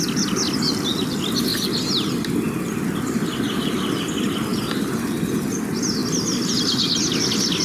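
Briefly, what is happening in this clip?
Songbirds singing in the forest: several phrases of rapid, repeated chirping notes over a steady low background hum.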